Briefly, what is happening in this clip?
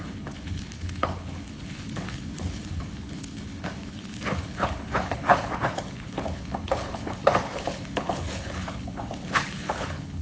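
Fried rice sizzling in a frying pan, stirred with a plastic spatula that scrapes and knocks against the pan.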